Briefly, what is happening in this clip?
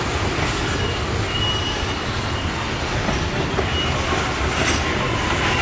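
Loaded coal hopper cars of a freight train rolling past on curved track: a steady rumble of steel wheels on the rails, with faint high wheel squeals coming and going.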